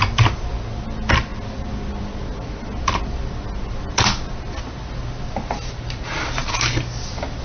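Computer keyboard key presses: a few separate keystrokes spread out over several seconds, the loudest about four seconds in as the Enter key runs the command, over a faint low steady hum.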